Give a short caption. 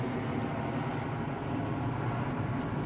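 Steady jet roar from a six-ship formation of USAF Thunderbirds F-16 fighters, a dense rumble whose treble slowly dulls as the formation flies away.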